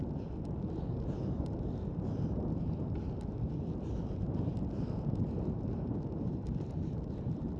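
Wind buffeting the microphone of a handlebar-mounted camera on a bicycle moving at about 30 km/h, a steady low rumble mixed with tyre noise on a concrete road. Faint scattered ticks sound above it.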